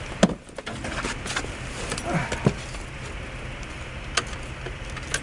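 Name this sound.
pickup truck engine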